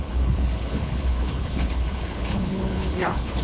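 Steady low rumble with faint handling noise from a handheld microphone as it changes hands between speakers.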